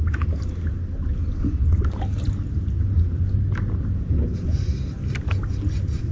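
Low, uneven rumble of wind and a small boat on choppy open water, with scattered small knocks and splashes of water against the hull.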